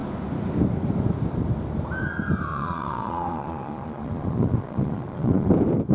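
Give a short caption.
Road traffic at a busy intersection, vehicles passing.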